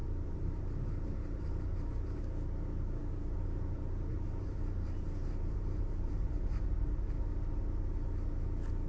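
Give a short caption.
Fine-liner pen nib ticking and scratching on sketchbook paper in short strokes.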